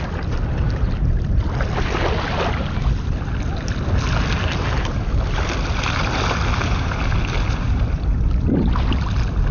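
Wind rumbling on the microphone over small waves lapping on a sandy shore, briefly louder about eight and a half seconds in.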